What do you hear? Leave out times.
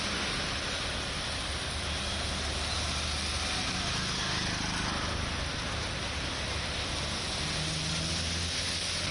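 Steady hiss of heavy rain and water with the low rumble of vehicle engines passing through a flooded road.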